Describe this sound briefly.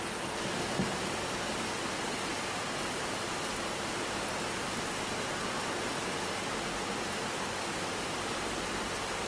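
Steady hiss of background noise.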